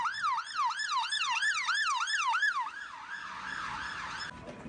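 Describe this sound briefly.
Briefly, wind flapping a loose plastic sheet.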